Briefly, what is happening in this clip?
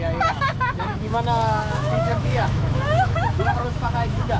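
Several people talking in Indonesian over city street traffic: a steady low drone of car and motorbike engines.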